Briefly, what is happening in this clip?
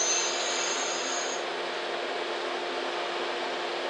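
JR West 115-series electric train at a platform. It gives a steady low hum.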